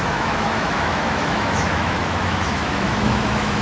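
Steady low hum of vehicle engines and road traffic, with a few faint high chirps over it.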